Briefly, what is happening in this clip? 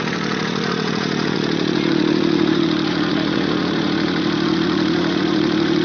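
Rally car engines accelerating hard past at full throttle, the engine note rising and falling through gear changes.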